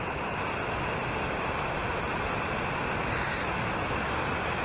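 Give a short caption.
Steady loud rush of large ocean waves breaking and whitewater churning, an even roar with no single crash standing out.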